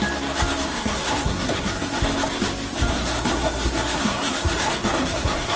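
Felt-tip markers rubbing on paper as two drawings are coloured in: a soft, steady scratchy rubbing made of many quick strokes.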